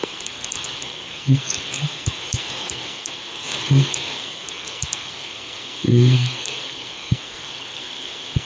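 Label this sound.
keyboard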